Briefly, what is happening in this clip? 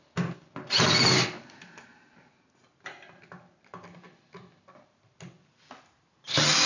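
DEKO cordless drill-driver backing out the cover screws of a Bafang geared hub motor.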